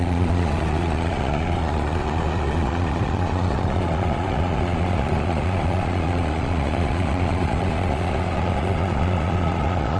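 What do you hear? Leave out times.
A tractor's diesel engine running steadily with a fast, even beat as it drives a wheat thresher through a shaft, mixed with the thresher's steady whir as wheat is fed in.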